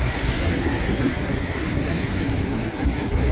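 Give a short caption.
Wind buffeting the microphone in uneven low gusts over steady background street traffic.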